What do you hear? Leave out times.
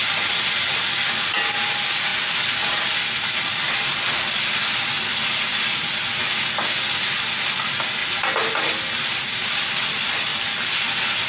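Sliced red onions frying in coconut oil in a pan, a steady sizzle as they are stirred with a spatula, with occasional sharp taps of the spatula against the pan.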